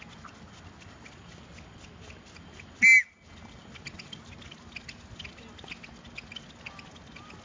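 Quick, steady patter of many tennis shoes on a hard court as a group does a fast footwork drill, with one loud, short, high-pitched squeal about two and a half seconds in.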